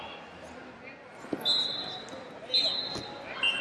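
Wrestlers grappling on a mat: two dull thumps, and three short high-pitched tones over the hum of a large hall.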